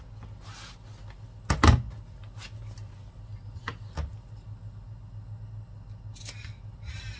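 Scissors cutting through fabric in a few separate snips, with one loud knock about one and a half seconds in, over a low steady hum.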